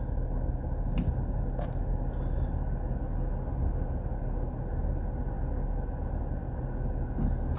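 Steady low hum of a car cabin, with a few faint clicks about a second in, near two seconds and again near the end.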